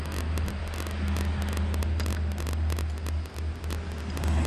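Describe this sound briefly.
A steady low rumble runs under scattered light clicks and taps of a hand tool working at a truck's battery terminal.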